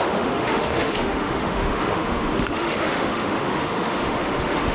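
Shallow river running over a stony bed: a steady rush of water, with a few brief ticks.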